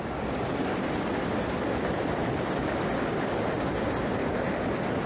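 Steady rush of a waterfall and the rocky mountain stream below it.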